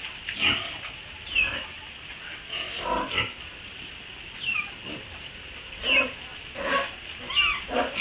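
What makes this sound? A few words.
piglet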